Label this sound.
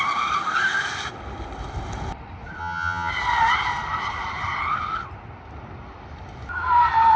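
tire squeal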